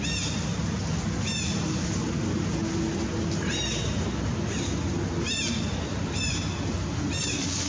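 Short, high-pitched animal calls, each a quick rising-and-falling note, repeated about once every second or so over a steady low background. A louder burst of hiss comes near the end.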